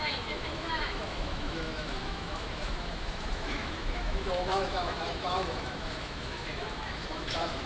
Apply a vaccination, Old military community, Many elderly people line up to play the vaccination, Binaural recordings, Sony PCM D100+ Soundman OKM II
Hsinchu City, North District, 建台街29號